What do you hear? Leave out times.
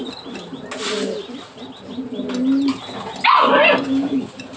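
Domestic pigeons cooing in a loft, low repeated coos throughout.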